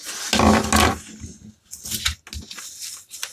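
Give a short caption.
Cardboard mailer envelope being torn open by hand: repeated irregular ripping and rustling of card and paper.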